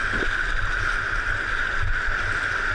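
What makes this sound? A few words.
river water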